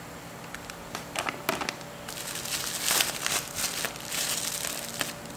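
Clear plastic wrapping crinkling as it is handled and pulled off a plastic figure part, thick and continuous from about two seconds in until near the end. A few light clicks come before it.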